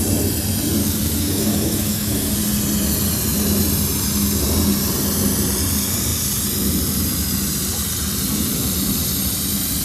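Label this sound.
spray can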